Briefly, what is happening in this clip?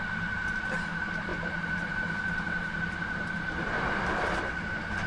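Hankyu 9300 series electric train running at speed, heard from inside the car: a steady low rumble under a constant high-pitched whine.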